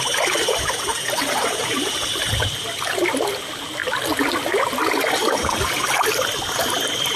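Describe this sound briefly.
Muddy floodwater of a swollen river flowing by, with a steady high-pitched tone above it.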